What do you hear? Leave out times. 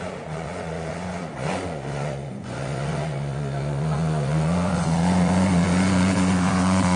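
Dirt bike engine labouring up a steep dirt hill climb.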